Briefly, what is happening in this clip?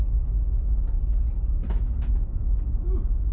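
Escort tug's engines running under load inside the wheelhouse, a steady deep rumble.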